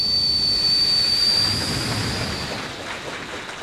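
A mimic's mouth imitation of a jet aeroplane passing over, voiced into a stage microphone: one steady high whistle over a rushing hiss that fades away over about three seconds.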